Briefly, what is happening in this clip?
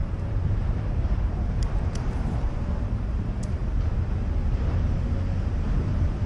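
Steady wind buffeting on an action camera's microphone, mixed with the rumble of tyres rolling on the road surface while riding along a bike lane.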